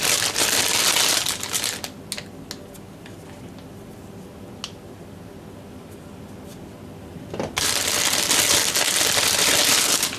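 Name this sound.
plastic bag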